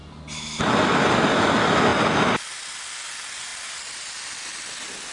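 Handheld gas torch lit with a click about a second in, then burning with a loud, steady rush of flame while scorching pine for a burnt-wood finish. About two and a half seconds in it cuts abruptly to a quieter, thinner hiss.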